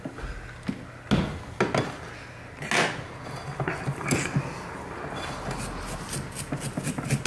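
Small tools being picked up and set down on a workbench: scattered sharp clicks and knocks, with a quick run of small clicks near the end.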